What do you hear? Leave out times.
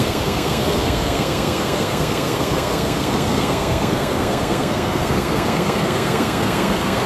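River rapids: shallow water rushing over rocks in a steady, unbroken rush.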